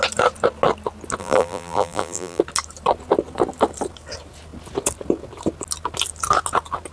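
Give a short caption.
Close-miked crunching and chewing of hard clay and slate-like bars: runs of sharp, rapid crunches in clusters, with short pauses between bites.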